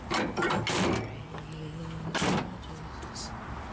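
Pickup tailgate on a 2013 Ford F-150 being raised and shut. There are knocks and clatter in the first second, then a sharp latching bang about two and a half seconds in.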